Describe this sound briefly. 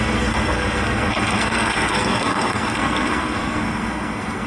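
A truck towing a tandem-axle enclosed cargo trailer drives past.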